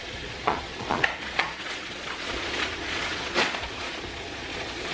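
Kitchen tap running into a stainless steel sink, the water splashing steadily, with a few short crinkles and knocks of plastic fruit boxes being handled under the stream.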